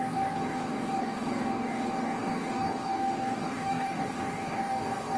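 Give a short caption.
Cockpit noise of a Sikorsky S-76C+ twin-turbine helicopter in flight: a steady drone of turbines, rotor and gearbox with a high, steady whine running over it.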